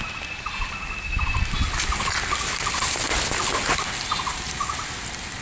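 Short animal calls repeating in little groups of two or three, over outdoor ambience. Between about one and a half and four seconds in there is a stretch of rustling and knocks from the phone camera being handled.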